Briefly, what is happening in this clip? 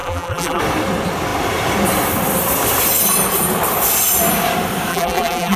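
Japanese level-crossing alarm ringing steadily while Kintetsu commuter trains pass.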